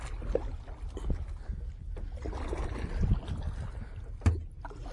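Kayak being paddled and turned around: paddle strokes and water sloshing, with a few sharp knocks, the loudest near the end.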